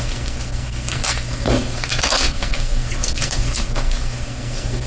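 Foil trading-card pack being torn open by hand, with wrapper crinkles and clicks, a sharp tap about one and a half seconds in, and a short rip of the wrapper just after two seconds. A faint low hum runs underneath.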